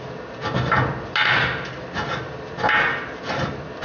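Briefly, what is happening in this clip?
Quick-attach wing clamp on a Western MVP3 plow being cranked tight by its handle.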